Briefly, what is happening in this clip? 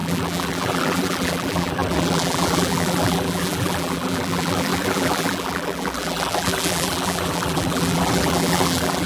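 Sea waves breaking and splashing over shoreline rocks.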